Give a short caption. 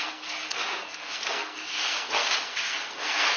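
Hand scraper blade scraping chemically softened paint and primer off a metal car panel in repeated strokes.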